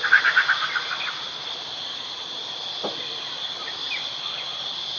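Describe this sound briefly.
Steady high-pitched insect chorus.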